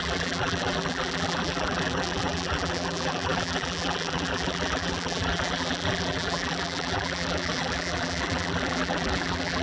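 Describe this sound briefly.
A tall plunge waterfall falling into its rock canyon: a steady, unbroken rush of falling water.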